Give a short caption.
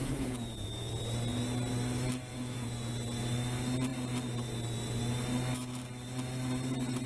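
Multirotor drone's electric motors and propellers humming steadily, with a thin high whine above the drone and small shifts in pitch as the throttle changes.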